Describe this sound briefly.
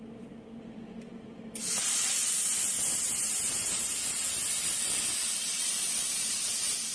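Plasma cutter: a low steady hum.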